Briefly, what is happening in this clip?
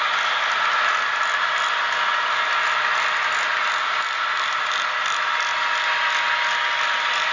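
HO scale model coal train rolling past.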